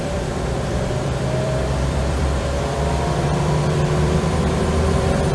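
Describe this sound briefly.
Scania L94UB bus's diesel engine heard from inside the saloon, working hard as the bus accelerates, its pitch climbing and falling back several times as the ZF automatic gearbox changes up.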